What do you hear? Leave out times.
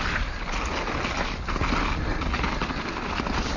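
Mountain bike descending a rough gravel and dirt forest trail at speed, heard from a helmet camera: wind rushing over the microphone with tyres crunching on loose stones and many knocks and rattles as the bike hits roots and bumps.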